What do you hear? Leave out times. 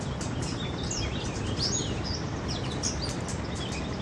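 Small songbirds chirping and twittering, many short high calls scattered throughout, over a steady low background rumble.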